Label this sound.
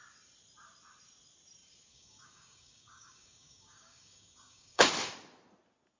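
gunshot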